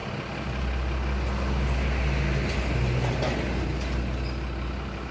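Mercedes-Benz truck's diesel engine running with a deep, steady hum, growing louder over the first two seconds as the truck draws closer, then easing slightly near the end.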